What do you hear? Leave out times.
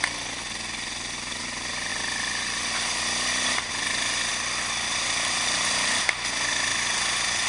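Yamaha XT660X supermoto's single-cylinder engine with Mivv exhaust running as the bike rides along, heard from an onboard camera under a steady rush of noise.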